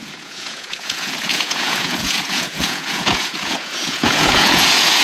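Rustling and crinkling of camping gear being handled, with scattered small clicks and a louder, denser stretch of rustling from about four seconds in until just before the end.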